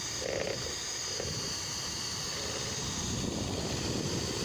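Electric mixer running steadily at speed, beating egg whites to stiff peaks: a steady high whine over a whirring rush.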